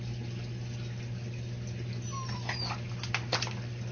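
A leaf lettuce plant being pulled from a vertical hydroponic tower: a few sharp crackles and rustles of leaves and roots tearing free, clustered between about two and a half and three and a half seconds in, over a steady low hum.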